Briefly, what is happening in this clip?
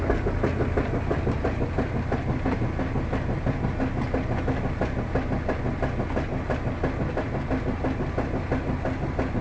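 Kenmore top-load washing machine running its agitation cycle with the lid open. The motor hums steadily while the agitator churns the clothes through the water.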